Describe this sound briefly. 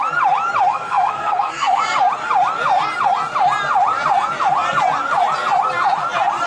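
Police vehicle siren on the yelp setting: a loud, quick, repeated rising-and-falling wail that keeps going without a break.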